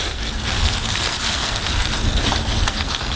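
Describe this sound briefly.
Knife cutting through the seared crust of a reverse-seared tomahawk steak on a wooden cutting board: dense, crackly crunching.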